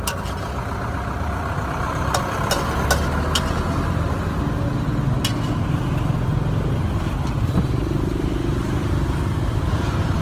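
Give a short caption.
Metal ladle-spatula repeatedly clanking and scraping against a wok during stir-frying, with a steady rumble of street traffic underneath.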